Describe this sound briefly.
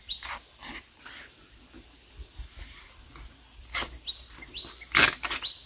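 Fresh banana leaves being handled, shaken, torn and folded: crisp crackles and snaps throughout.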